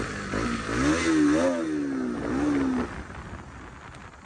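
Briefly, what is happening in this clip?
Motorcycle engine accelerating under the rider.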